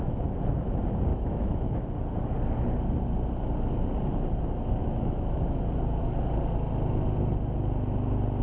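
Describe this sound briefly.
ATV engine running steadily as the four-wheeler drives across the ice.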